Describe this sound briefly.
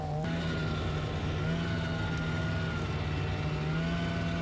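Arctic Cat snowmobile engine running under load while towing gear sleds, its pitch dipping and rising with the throttle.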